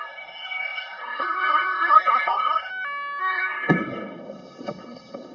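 Ambulance two-tone siren stepping between high and low notes, with a quicker run of changing notes in the middle. About three and a half seconds in it gives way to a sudden rush of noise.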